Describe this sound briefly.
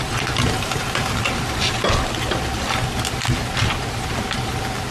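Wooden chopsticks clicking and tapping irregularly against a non-stick air fryer basket as chicken drumsticks are turned over one by one.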